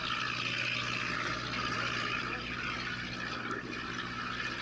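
Small fishing boat's engine running steadily: a low, even hum with a steady hiss over it.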